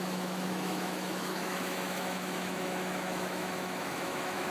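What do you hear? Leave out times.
Onan 70 kW standby generator with an LP-fuelled International Harvester V549 V8 engine starting from the panel switch.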